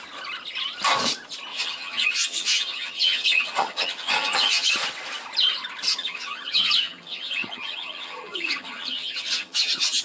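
A flock of budgerigars chattering: a continuous overlapping mix of short high chirps, squawks and warbles.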